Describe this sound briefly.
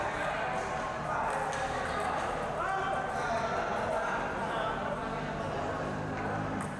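Table tennis ball clicking off bats and table now and then, over a steady babble of many voices echoing in a large sports hall.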